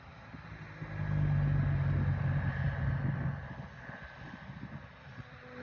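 A vehicle engine grows loud about a second in, holds for about two seconds with a deep steady hum, then fades back, like a close pass-by.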